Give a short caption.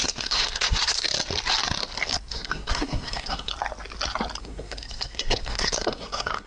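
German Shepherd dog chewing and crunching food close to the microphone: a dense run of irregular crunchy bites and wet chewing, with a few short pauses.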